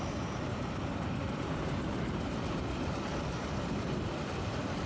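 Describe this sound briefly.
A vehicle running along a road: a steady engine drone with road and wind rush.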